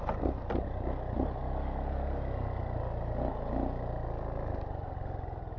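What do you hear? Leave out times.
Dirt bike engine running at trail speed over rough ground.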